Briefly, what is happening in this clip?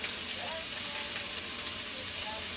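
Onions and red peppers sizzling steadily in a frying pan over raised heat.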